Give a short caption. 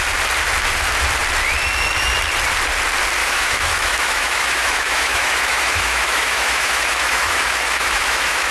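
Audience applauding steadily.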